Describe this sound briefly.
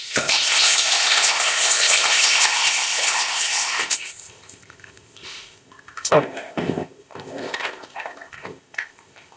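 Kitchen handling sounds while setting up an ice bath: ice cubes clattering into a frying pan in short bursts.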